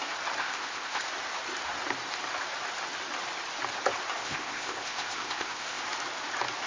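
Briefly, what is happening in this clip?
Steady rain falling: a dense, even hiss with scattered sharper taps of individual drops.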